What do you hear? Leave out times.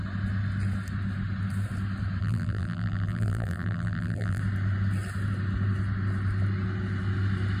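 Tractor engine running at a steady low drone while pulling a New Holland ProBelt round baler, with no change in pitch.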